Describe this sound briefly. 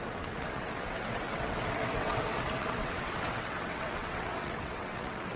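Three-rail O scale model freight cars rolling past on the track, a steady even rolling noise of metal wheels on rail.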